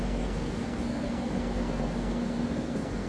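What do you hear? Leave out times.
Metro train standing at an underground platform with its doors open, its onboard equipment running with a steady low rumble and a hum that keeps breaking off and coming back.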